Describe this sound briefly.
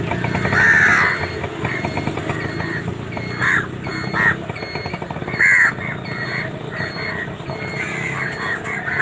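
Crows cawing again and again.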